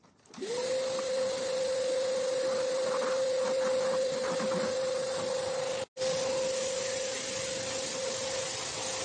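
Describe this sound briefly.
Canister vacuum cleaner running at a steady hum with a hiss of suction.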